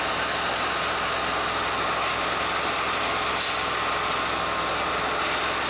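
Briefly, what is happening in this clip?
Plasser & Theurer 08-16 compact tamping machine's diesel engine running steadily, with a constant whine and several short hisses of air.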